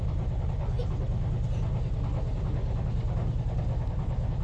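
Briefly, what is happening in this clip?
Canal trip boat's engine running steadily at slow cruising speed, a loud, even low throb.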